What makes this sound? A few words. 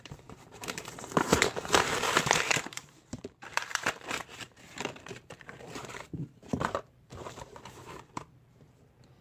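blister pack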